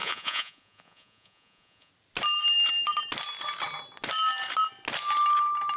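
Five black-powder .45 Colt rounds fired from a lever-action rifle, about a second apart, each shot followed by the bell-like ringing of a steel target being hit.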